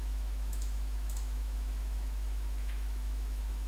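Steady low electrical hum from the recording background, with a few faint short clicks in the first three seconds.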